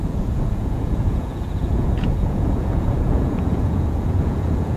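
Strong wind buffeting the microphone: a steady low rumble, with a faint short tick about two seconds in.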